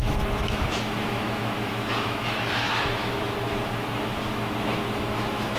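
Camera being picked up and handled, with a sharp bump just after the start and a few smaller knocks, then a steady low hum in the room.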